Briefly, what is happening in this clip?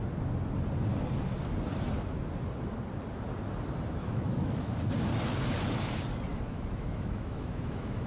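Storm surf on Lake Michigan: waves breaking in repeated rushes over a steady wind.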